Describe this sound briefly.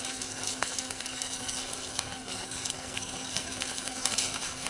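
Stick-welding arc crackling steadily as the electrode runs a bead in the flat position.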